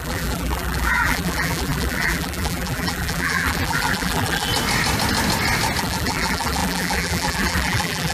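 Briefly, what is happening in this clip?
A 350 W electric kayak motor turning a 9-inch model aircraft propeller, heard from the shore.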